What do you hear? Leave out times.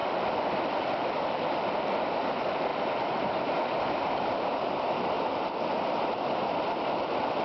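Whitewater rapids rushing steadily over a rock ledge in a creek: a loud, even roar of water.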